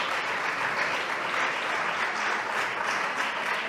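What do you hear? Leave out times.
Many people applauding in a large parliamentary chamber: a steady, dense clatter of hand claps.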